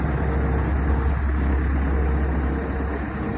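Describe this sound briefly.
Merlo Roto 50.30S Plus rotating telehandler running steadily while its boom is raised by remote control.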